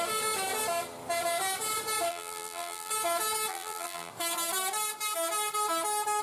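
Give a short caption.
Indonesian bus 'telolet basuri' multi-tone horn playing a tune.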